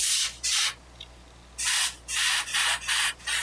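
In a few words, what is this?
airbrush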